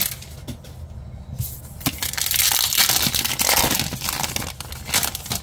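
Foil trading-card booster pack wrapper crinkling and being torn open by hand, a dense crackling tear from about one and a half seconds in, lasting around three seconds, followed by a few softer rustles as the cards are handled.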